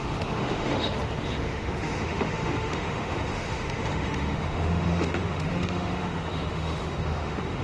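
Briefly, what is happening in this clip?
Steady low rumble with wind on the microphone.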